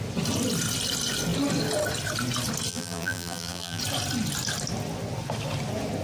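Water poured from a plastic jug into a glass bowl already holding water and pebbles, splashing and bubbling from about half a second in, stopping about four and a half seconds in.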